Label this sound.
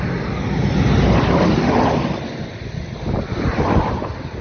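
rustling and hum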